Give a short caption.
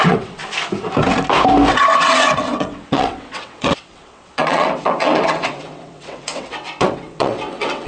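Cast iron parts of a Vermont Castings wood stove clanking and knocking as they are handled and fitted back together.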